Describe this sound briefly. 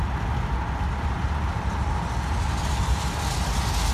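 Steady low rumble heard from inside a moving car driving alongside a freight train, with no voices.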